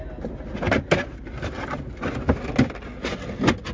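Rubber trunk mat being lifted and pulled back in a car's trunk. It gives a series of knocks and scrapes against the trunk floor and sill, loudest a little after half a second in and again near the end.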